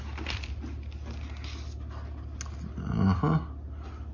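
Thin Bible paper pages rustling and being turned by hand, with soft scattered crackles, over a steady low hum. A short voiced sound, like a brief word or murmur, comes about three seconds in.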